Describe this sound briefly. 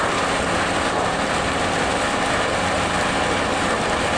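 GIPO R131C tracked mobile impact crusher running: a steady, loud mechanical din with a constant tone running through it, as crushed rubble pours off its discharge conveyor onto the stockpile.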